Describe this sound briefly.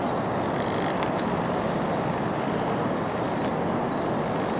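Willow tits giving short, high, thin falling call notes.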